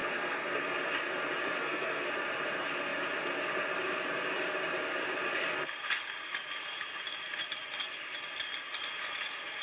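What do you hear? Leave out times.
Machinery running with a steady hum and whir.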